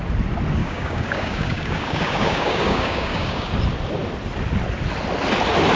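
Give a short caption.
Surf breaking and washing up the beach, with wind buffeting the microphone.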